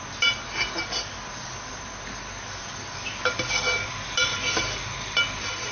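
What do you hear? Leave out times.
A metal spoon stirring thickening milk in a metal pot, scraping round the sides and bottom with repeated sharp, ringing clinks against the metal.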